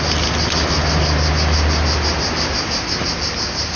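Insects chirping in a fast, even, steady pulse, like crickets in summer grass, with a low hum underneath. A sharp light click comes just under a second in.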